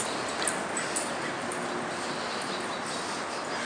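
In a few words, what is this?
outdoor ambience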